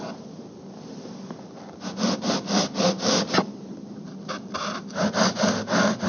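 Knife sawing through the crusty edge of a sponge cake sheet on a wooden cutting board: two runs of quick back-and-forth strokes, the second starting about halfway in.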